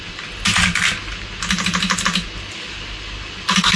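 Computer keyboard typing in three short bursts of rapid keystrokes with brief pauses between them.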